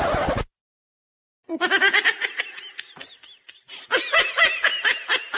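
High-pitched laughter in quick, regular 'ha-ha' pulses, starting about one and a half seconds in after a short noisy burst and a second of silence.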